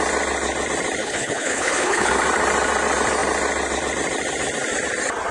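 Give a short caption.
Radio-controlled model trucks crawling through mud, their motors and gearboxes giving a steady whine that shifts a little in pitch.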